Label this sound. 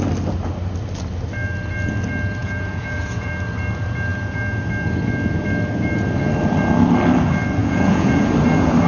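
crossing bell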